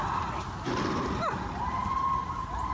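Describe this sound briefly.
Gibbons singing: overlapping long held notes that glide up and down.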